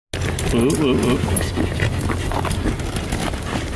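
Pembroke Welsh Corgi panting, starting just after a brief silence, while sitting in a rolling cart; she is panting from exertion and is meant to rest until it stops.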